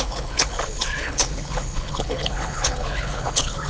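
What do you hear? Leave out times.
Wet, sticky chewing and lip-smacking on caramelized pork skin and rice, a run of sharp mouth clicks. A chicken clucks in the background.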